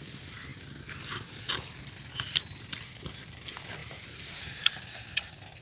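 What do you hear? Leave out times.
A person chewing grilled meat close to the microphone.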